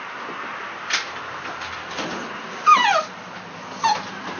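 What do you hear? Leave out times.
Cavalier King Charles Spaniel puppy whimpering.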